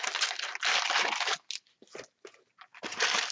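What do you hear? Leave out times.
Plastic shrink wrap crinkling and cardboard rustling as a sealed 2012 Panini Contenders football card box is unwrapped and its lid flipped open.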